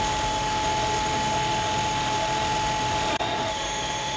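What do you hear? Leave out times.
Tool and cutter grinder running with a steady high whine as its wheel cylindrically grinds a steel 3/8 bolt turning in the workhead.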